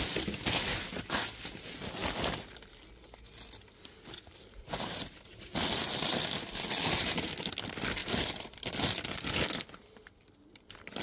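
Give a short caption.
Plastic carrier bags crinkling and rustling as rubbish is rummaged through by hand, in irregular bursts with a few short pauses.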